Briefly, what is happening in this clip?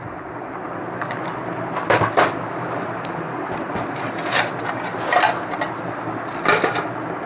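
Small makeup cases and containers being handled: scattered clicks and knocks, some in quick pairs, over a steady background hiss.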